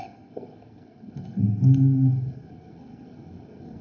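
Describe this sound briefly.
A few scattered sharp clicks of computer input.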